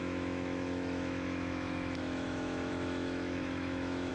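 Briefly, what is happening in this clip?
An engine running steadily at constant speed, with no revving or changes in pitch.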